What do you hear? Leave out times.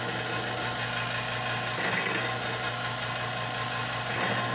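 Drill press running steadily as its bit cuts a lacing hole through a small oiled steel plate, a constant motor hum with a higher grinding note that swells briefly a few times as the bit bites.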